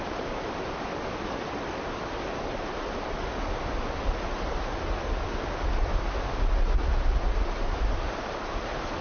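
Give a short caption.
Muddy mountain stream in spate, rushing steadily over its stony bed.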